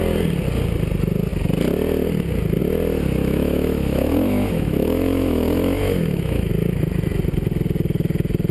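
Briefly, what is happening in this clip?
Kawasaki KX450F motocross bike's single-cylinder four-stroke engine being ridden.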